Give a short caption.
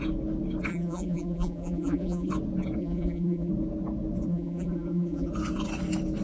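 Close-miked eating of crispy fried chicken: chewing and crunching heard as many small crisp clicks and crackles.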